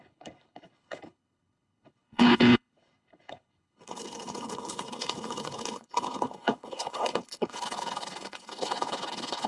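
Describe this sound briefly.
Light handling knocks on a plastic bucket.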